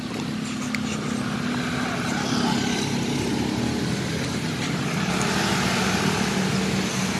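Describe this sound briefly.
Road traffic going by: motorcycles and cars passing one after another, their engine hum swelling and fading.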